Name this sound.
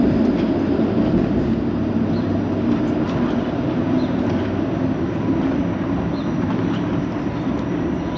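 streetcar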